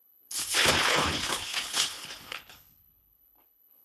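A LEGO tower of spring-loaded shooters breaking apart when a five-pound dumbbell is dropped on its triggers: a sudden crash about half a second in, then a long clatter of plastic bricks and launched pieces hitting the wooden floor, which dies away over about two seconds. One last small click comes near the end.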